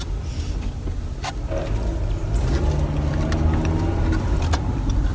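Steady low rumble of road and engine noise inside a moving car's cabin, with a few faint clicks.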